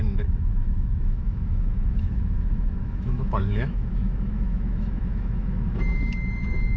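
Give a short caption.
Car driving on a rough unpaved road, heard from inside the cabin: a steady low rumble of engine and tyres.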